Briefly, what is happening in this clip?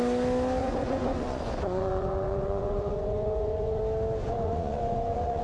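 Car engine accelerating in gear over tyre and road noise.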